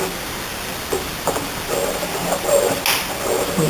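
A metal spoon stirring coffee grounds into hot panela water in an aluminium olleta, with a few light clicks against the pot and one sharp clink about three seconds in.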